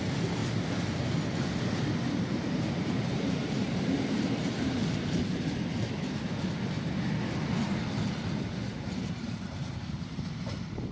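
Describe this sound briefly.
Freight train's open wagons rolling past at close range.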